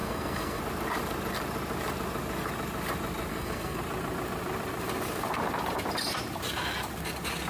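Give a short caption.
Lorry engine idling steadily, with occasional short knocks and rustles as loose oil palm fruitlets are gathered into a basket.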